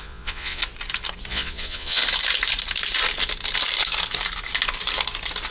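Foil trading-card pack wrapper crinkling as it is picked up and handled, faint light clicks at first, then dense irregular crackling from about one and a half seconds in.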